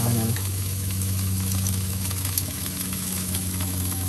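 Jerk chicken sizzling and crackling on the grate of a jerk pan over the fire, over a steady low hum.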